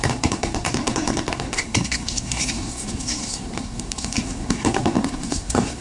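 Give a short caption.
Quick, crisp tapping and clicking on product packaging, an ASMR tapping trigger.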